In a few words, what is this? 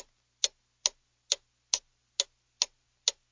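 clock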